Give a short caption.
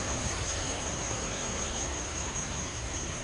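Jungle insect calling with a steady, high, finely pulsing trill over a soft even hiss of background noise.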